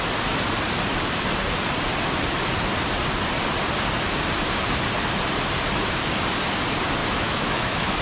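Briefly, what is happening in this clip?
Waterfall and rushing whitewater.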